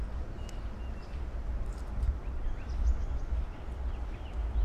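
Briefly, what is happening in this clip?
Wind buffeting the microphone in an uneven low rumble.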